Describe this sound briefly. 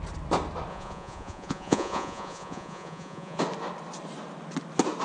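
Tennis ball being hit back and forth on an indoor hard court.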